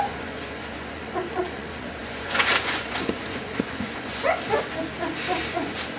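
Four-week-old puppies whimpering and squeaking in short, high yips while they play and tumble together, with a brief scratchy rustle about two seconds in; the squeaks come thicker toward the end.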